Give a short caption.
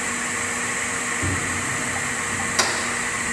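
Elephant compressed-air vacuum lifter hissing steadily, with several sharp clicks from its controls.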